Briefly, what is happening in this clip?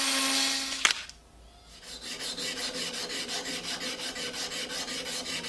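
Handheld rotary tool with a spinning disc running with a steady high whine, its pitch sagging and wavering as the disc is pressed onto a rusty steel knife blade.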